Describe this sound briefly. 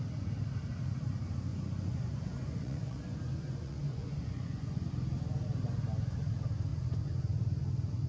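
Steady outdoor background noise: a low, engine-like rumble with indistinct voices.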